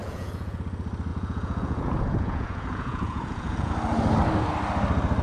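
Suzuki DR650's single-cylinder engine running at a steady idle, with the revs rising a little around two seconds in and again around four seconds in.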